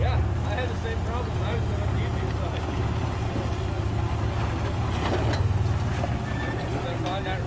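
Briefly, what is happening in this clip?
Lifted pickup truck's engine running low and slow under load as it crawls over granite boulders, its note swelling and easing with the throttle. A thin steady whine runs through it, and there are scattered knocks of tyres and chassis against rock.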